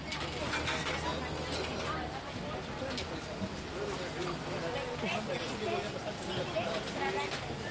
Girl having fun with tongue twisters!